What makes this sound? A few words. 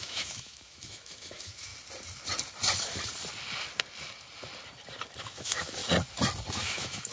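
footsteps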